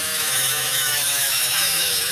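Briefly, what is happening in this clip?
Handheld mini grinder with a thin cutting disc running as it trims the edges of a small plastic Mini 4WD wheel. Its motor whine dips in pitch and recovers again and again as the disc bites into the plastic.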